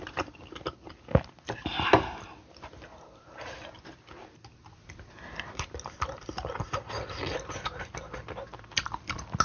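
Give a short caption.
Close-miked chewing and wet mouth sounds of someone eating spicy kimchi stew with pork belly and sujebi dough, full of short sharp clicks and smacks.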